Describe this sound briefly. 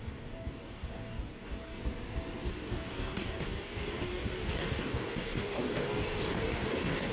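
Seibu 30000 series electric train pulling out and speeding up: its motor whine rises steadily in pitch, and the wheel clicks over the rail joints come quicker and quicker as the cars pass.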